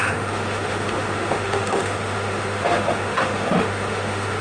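A pot of noodles boiling and a pan of vegetables sizzling on the stovetop, a steady bubbling under a low hum. Metal bowls clink and knock a few times: once just at the start, then three times close together about three to four seconds in.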